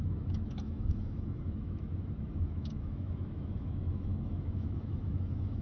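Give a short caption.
Steady low rumble of road and engine noise from a car cruising at motorway speed, heard inside the cabin.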